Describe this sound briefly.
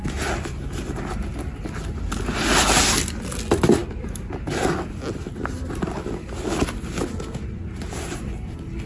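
Rustling and crinkling as a new sneaker is handled and its paper stuffing is pulled out.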